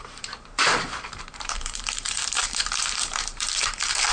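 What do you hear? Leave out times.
Foil wrapper of a trading card pack crinkling and tearing as hands open it.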